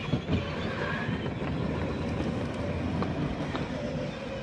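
Children's battery-powered ride-on toy cars driving across a grass lawn: a steady whir of their small electric motors and plastic gear drives with the rolling of plastic wheels, and a few light knocks.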